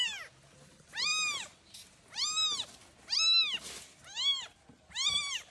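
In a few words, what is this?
kitten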